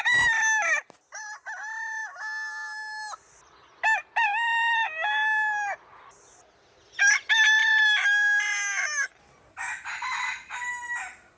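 Rooster crowing, about five crows in a row with short gaps between them, each crow lasting one to two seconds.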